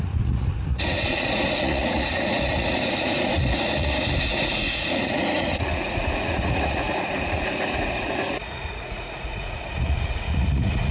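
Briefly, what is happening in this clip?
Wind rumbling on the microphone.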